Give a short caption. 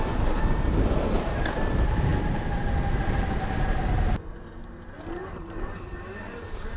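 Razor electric dirt bike being ridden: the electric motor's steady high whine over wind and tyre noise.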